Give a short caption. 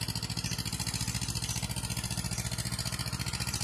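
Tractor engine running steadily while it puddles a flooded rice paddy, heard from some distance.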